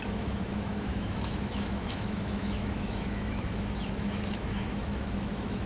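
An egg-and-onion scramble sizzling in a pan over a wood fire, with a few sharp crackles from the burning wood. Short high chirps of small birds come and go.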